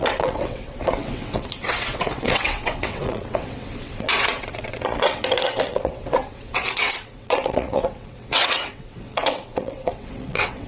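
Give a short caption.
Plastic LEGO bricks clicking and clattering: pieces picked from a loose pile and snapped onto a studded baseplate, in irregular clicks throughout.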